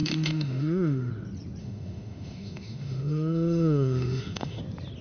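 Two long, low-pitched calls from a farm animal, the first ending with a brief rise in pitch. There are a few light plastic clicks from a toy excavator being handled.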